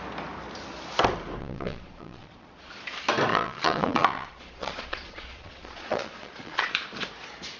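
A series of irregular knocks and thumps, the loudest about a second in, with a denser cluster of knocks and rustling around two and a half to four seconds in.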